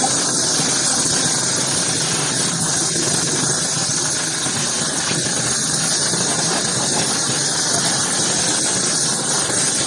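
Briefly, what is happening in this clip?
Gravity-feed spray gun hissing steadily as compressed air atomises paint onto a motorcycle frame.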